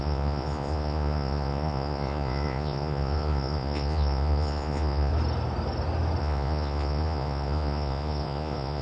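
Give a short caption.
Steady outdoor insect chorus, a continuous high trill typical of crickets, over a low steady rumble.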